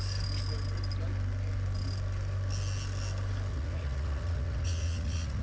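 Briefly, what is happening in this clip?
Boat engine running under way, a steady low drone. Over it, a high-pitched chirping comes and goes in short stretches.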